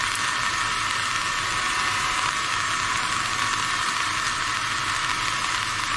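Heavy rain falling, a thin, steady hiss with almost no low end.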